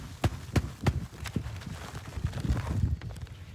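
Plastic plant pot being handled and knocked while sand and soil are cleared out of it. There is a string of sharp knocks, about three a second for the first second and a half and sparser after that, with low handling noise between them.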